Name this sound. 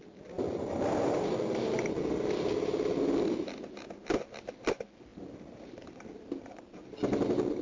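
airsoft gun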